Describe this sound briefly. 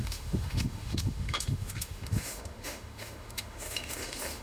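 A person eating close to the microphone: slurping soup-soaked rice and pea-shoot leaves from a bowl and chewing, with many small irregular clicks.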